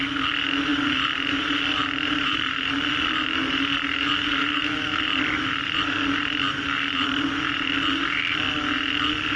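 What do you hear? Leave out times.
Dense chorus of many frogs calling continuously after a rainstorm: a high, rapidly pulsing layer of overlapping calls over a steady low hum.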